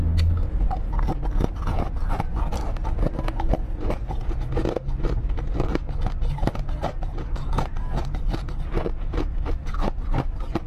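Frozen yellow cubes crunched and chewed close to a microphone: a dense, irregular stream of sharp crunches and cracks. A low hum sits under it for the first half-second.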